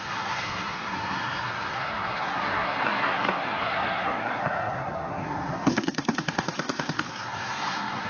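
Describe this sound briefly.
Automatic weapons fire from the vehicles' machine guns.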